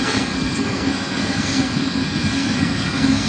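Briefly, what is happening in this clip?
Freight train cars rolling past at a steady speed: a continuous rumble of steel wheels on the rails with the clickety-clack of wheels over rail joints, evenly loud throughout.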